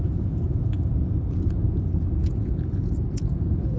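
Chewing a soft chicken nugget that is no longer crunchy, with scattered small mouth clicks, over the steady low rumble of a car driving.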